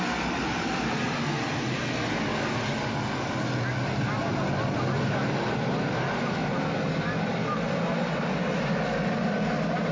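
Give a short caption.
A field of 358 Modified dirt-track race cars, small-block V8s, running laps together in a continuous loud engine noise whose pitch rises and falls as the cars accelerate off the turns and pass.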